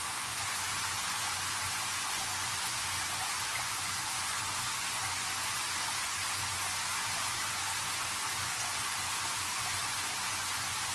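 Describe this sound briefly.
Handheld shower head spraying into a filling bathtub: a steady, even rush of falling water splashing into the bath water.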